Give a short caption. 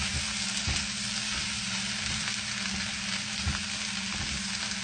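Shredded cabbage and onions sizzling steadily in olive oil in a skillet while being tossed with tongs, which clack against the pan at irregular moments.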